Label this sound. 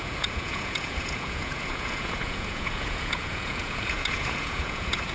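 river water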